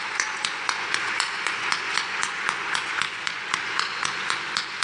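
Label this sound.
applause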